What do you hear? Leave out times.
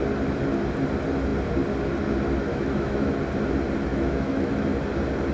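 Solder smoke absorber (fume extractor) fan running steadily, a constant airy drone with a low hum.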